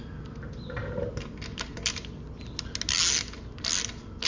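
Hand socket ratchet clicking as it tightens nuts onto the motor-mount bolts: only a few faint ticks at first, a burst of clicking about two and a half seconds in, then regular back-strokes of clicking, about two a second, near the end.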